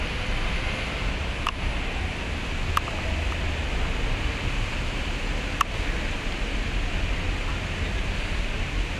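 Steady hiss of a wet city street: tyres and traffic on rain-soaked pavement, with a few sharp clicks in the first half.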